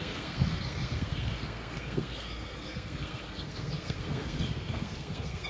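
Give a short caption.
Small birds chirping and twittering in quick short notes, over a low, uneven rumble.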